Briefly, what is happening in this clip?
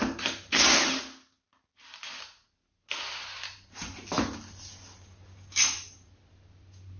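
Handling noise of a manual transmission case being turned over and set down on wooden 2x4 blocks on a plastic drip tray: scraping and knocking.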